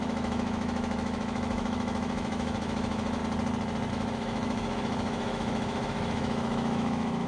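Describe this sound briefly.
Heavy diesel truck engine running steadily while driving, heard from inside the cab.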